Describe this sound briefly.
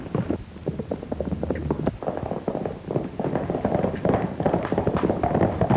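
A horse galloping on a dirt track: a rapid, uneven run of hoofbeats.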